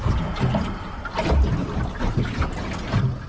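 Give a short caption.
Small boat moving on choppy water: irregular low thumps and knocks over a steady wash of water and wind noise.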